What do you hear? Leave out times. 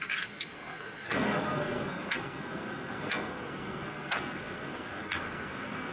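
Many clocks ticking out of step, a dense, uneven clatter of overlapping ticks.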